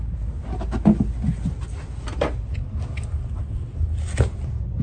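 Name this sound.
hoof rasp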